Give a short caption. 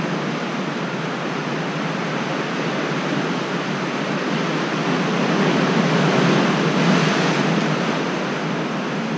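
Sea surf washing against a rocky shore.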